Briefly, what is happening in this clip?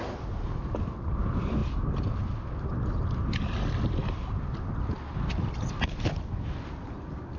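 Wind noise on the microphone and water against a kayak's hull while a spinning reel is cranked to bring in a hooked white bass.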